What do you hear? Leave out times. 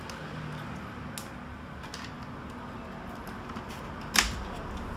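Hands handling wiring and circuit boards inside an opened LED TV's plastic chassis: scattered light clicks and rustles of cables and plastic parts.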